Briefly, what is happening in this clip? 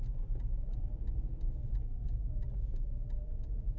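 Mazda RX-8 with its twin-rotor rotary engine driving on city streets: a steady low rumble of engine and road noise, with a few light clicks.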